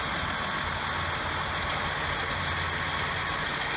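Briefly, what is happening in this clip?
2012 John Deere 7330 tractor's six-cylinder diesel engine running steadily as the tractor drives by on pavement.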